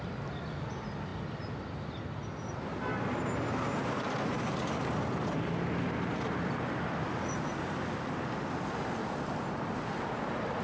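City street traffic noise, with a passing car swelling and fading about four to five seconds in.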